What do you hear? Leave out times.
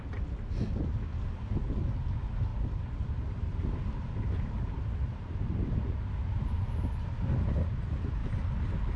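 Wind buffeting the microphone of a handlebar-mounted camera while cycling: a heavy, gusting low rumble over a steady hiss of traffic on wet roads.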